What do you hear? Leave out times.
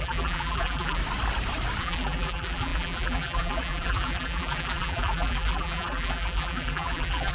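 Fountain jet splashing steadily as water spouts up in a low dome and falls back onto a shallow grated basin, with a steady low rumble underneath.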